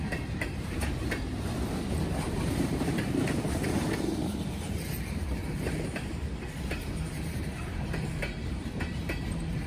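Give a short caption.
Freight train cars rolling past close by.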